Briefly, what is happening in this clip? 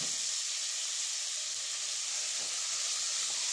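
Chopped tomatoes, onion and green chilies sizzling in hot oil in a nonstick pan: a steady frying hiss, with soft scrapes as a spatula stirs them.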